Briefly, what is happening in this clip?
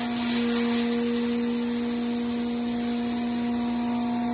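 Masala pulverizer grinding machinery running steadily: a constant motor hum with a few fixed tones over a grinding hiss.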